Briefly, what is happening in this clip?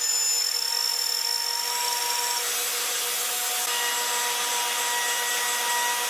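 Compact handheld router running continuously as it cuts a shallow channel into a wooden board.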